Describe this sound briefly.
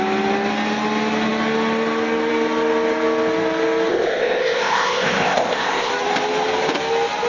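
High-performance car engines at full throttle in a street race, heard from inside a pursuing car's cabin.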